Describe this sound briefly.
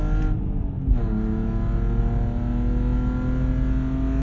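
BMW E46 330xi's straight-six with aftermarket headers and a muffler delete, loud and raw, pulling hard through the gears.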